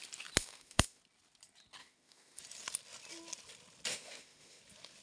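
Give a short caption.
Small fire of dry leaves and twigs crackling as it catches.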